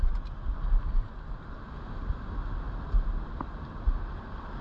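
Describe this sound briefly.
Steady rush of flowing river water, with gusts of wind buffeting the microphone in low, uneven rumbles.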